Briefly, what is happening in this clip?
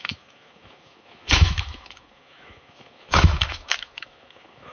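Axe chopping into a semi-dry, frozen sugar maple log.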